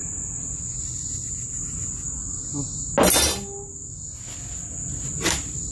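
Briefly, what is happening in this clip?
Insects, crickets, chirring steadily and high-pitched throughout.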